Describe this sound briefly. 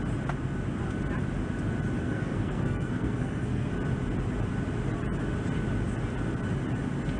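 Steady cabin noise inside a Boeing 737-700 in flight: the low drone of its CFM56 engines and the rush of air over the fuselage, with a faint steady whine.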